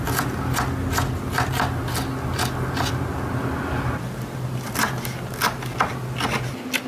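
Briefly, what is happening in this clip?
A tiny knife chopping on a small wooden cutting board.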